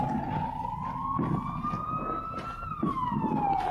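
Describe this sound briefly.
A wailing siren rising and falling slowly in pitch, with sharp pops and crackles from fluffy shaving-foam slime being stretched by hand.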